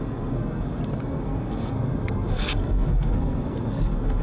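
Steady low road and engine rumble heard inside a moving car's cabin, with a few light clicks here and there.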